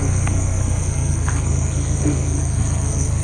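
Steady, high-pitched chorus of night insects such as crickets, over a low, steady hum, with a few faint small knocks.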